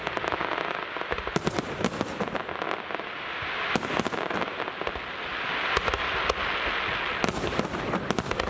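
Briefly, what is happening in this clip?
Aerial fireworks display: many shells bursting in quick succession, with continuous crackling between the louder bangs.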